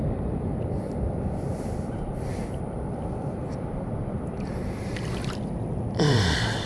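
Steady low rumble on a chest-worn microphone while a bass is held in the water and released, then a man's short sigh, falling in pitch, about five and a half seconds in.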